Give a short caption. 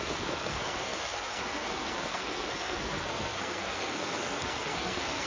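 Small mountain stream running over mossy rocks: a steady, even rush of water.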